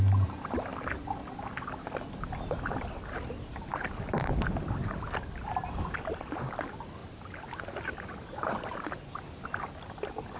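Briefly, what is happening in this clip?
Kayak paddle strokes in calm river water.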